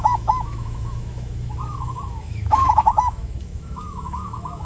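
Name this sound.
zebra dove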